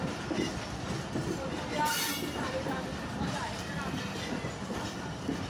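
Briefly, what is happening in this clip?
Passenger train coaches running at speed, heard from on board: a steady rumble and clatter of wheels on the track.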